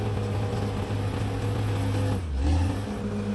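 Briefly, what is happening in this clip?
Caterpillar D6R XL bulldozer's diesel engine running steadily as the dozer pushes soil with its blade.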